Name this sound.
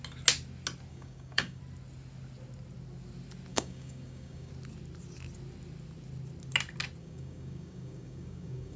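handling objects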